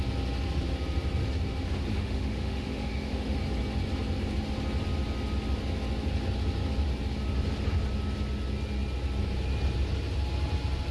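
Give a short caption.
Scania single-deck bus's diesel engine heard from inside the passenger saloon as the bus drives along: a steady low drone whose engine note steps up and down in pitch as the bus changes speed.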